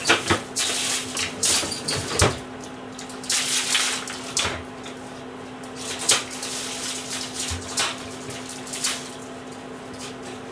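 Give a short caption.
Off-camera kitchen handling: scattered knocks, clicks and a cupboard or door opening and closing, with a few brief rustles, over a steady low hum.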